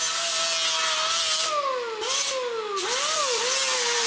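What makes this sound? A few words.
angle grinder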